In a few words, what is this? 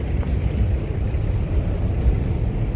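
road traffic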